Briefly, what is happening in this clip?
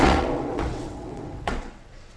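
Cardboard boxes and packaging being handled.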